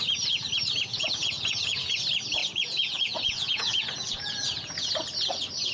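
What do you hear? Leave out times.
A brood of ducklings peeping continuously, many high-pitched calls overlapping.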